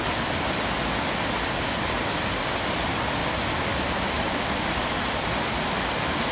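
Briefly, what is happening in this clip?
Shallow stream running fast over rocks and riffles, a steady, unbroken rush of water.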